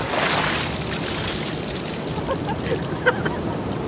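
Seawater pouring out of a pair of flooded chest waders held upside down and splattering onto wet sand: a gush about half a second in, then a steady splashing stream.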